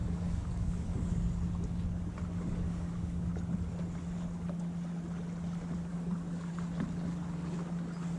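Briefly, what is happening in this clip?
Electric trolling motor on a bass boat humming at one steady low pitch.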